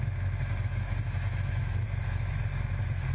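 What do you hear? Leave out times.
Motorcycle cruising steadily at road speed: the engine runs with a constant low drone under a haze of wind and road noise, with no change in speed or revs.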